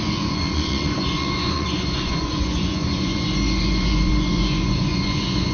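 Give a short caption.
A steady machine hum with several constant whining tones, unchanging throughout.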